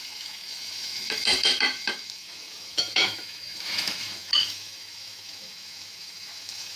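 Onions sizzling steadily in a pan, with a metal spoon clinking against the cookware: a quick run of clinks about one and a half seconds in, then single clinks near three, four and four and a half seconds. The clinks are the loudest sounds.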